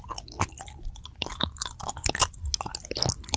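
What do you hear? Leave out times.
Close-up chewing of a soft, fudgy planet-shaped chocolate ball.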